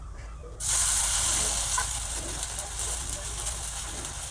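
Oats-and-banana pancake batter sizzling as it is spooned into hot oil in a non-stick pan. The sizzle starts suddenly about a second in and slowly dies down.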